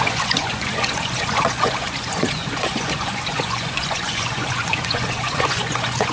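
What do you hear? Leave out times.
Shallow runoff stream trickling steadily over concrete and rocks.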